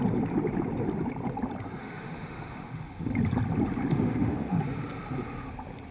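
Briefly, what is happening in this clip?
Scuba regulator exhaust.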